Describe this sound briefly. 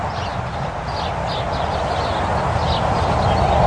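Outdoor street ambience: a soft wash of noise that swells and fades slowly, with a steady scatter of light, quick clicks throughout.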